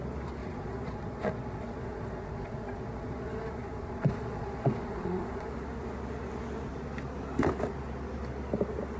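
Honeybees buzzing steadily around an opened hive, with several sharp knocks and clicks from a metal hive tool prying at propolis-stuck frames; the loudest knock comes about seven and a half seconds in.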